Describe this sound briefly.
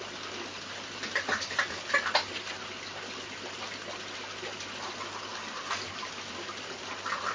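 Aquarium water trickling steadily over a constant low hum, with brief louder splashes and bubbling now and then.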